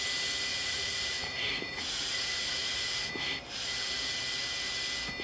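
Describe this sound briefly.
A man blowing through the mouthpiece and hose of an evidential breath-alcohol tester.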